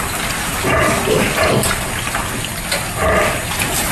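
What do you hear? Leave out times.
Pigs grunting.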